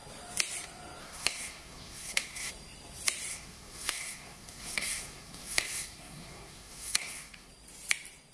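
Kitchen knife slicing a garlic clove on a plastic cutting board: a sharp tap of the blade on the board about once a second, a dozen or so in all.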